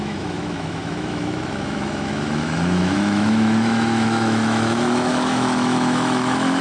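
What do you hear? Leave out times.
Diesel garden tractor engine running hard under load while pulling a weight-transfer sled.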